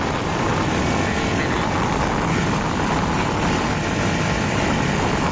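Steady wind rush over the microphone with a motorcycle engine running, recorded from a moving motorcycle.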